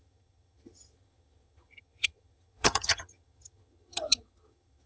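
A few short clicks and taps from a highlighter and pen being handled on a desk. The loudest comes as a quick cluster about three seconds in, with another about a second later.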